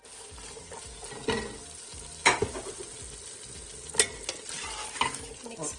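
A chickpea and spice masala frying in a pan, sizzling as it is stirred. Several sharp knocks of the utensil against the pan, the loudest about two and a half seconds in.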